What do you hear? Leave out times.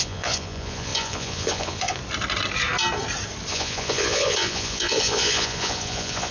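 Onions, whole spices and crushed ginger-garlic sizzling in hot mustard oil in a pot while a spoon stirs, with irregular scrapes and clinks of the spoon against the pot.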